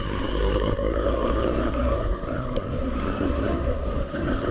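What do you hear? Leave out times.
80cc Zeda two-stroke bicycle engine, on a stock high-performance carburettor not yet rejetted, pulling at full throttle.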